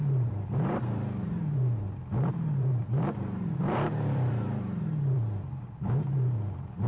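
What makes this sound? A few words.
car exhaust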